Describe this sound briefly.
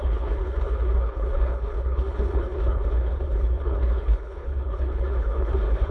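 Strong wind buffeting the microphone of a handlebar-mounted action camera while cycling: a loud, continuous low rumble.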